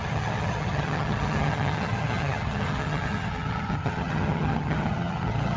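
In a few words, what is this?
combine harvester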